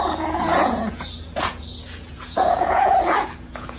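Pet dogs barking and yipping as they play, in two bouts: one at the start lasting about a second, another a little past the middle.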